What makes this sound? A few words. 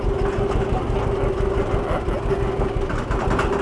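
vehicle engine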